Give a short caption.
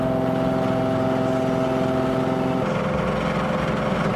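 Indexable face mill on a milling machine cutting through hardened A2 tool-steel weld buildup, throwing sparks: a loud, steady machining sound carrying several fixed pitched tones. The tone pattern shifts abruptly a few times.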